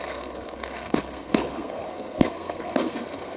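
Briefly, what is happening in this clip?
Fireworks display.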